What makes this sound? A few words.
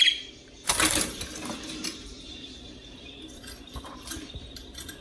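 budgerigar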